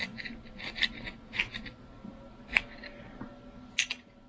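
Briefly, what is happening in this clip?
Screwdriver tip scraping crumbling old gasket residue off the metal cover of a Tillotson HR76A carburetor.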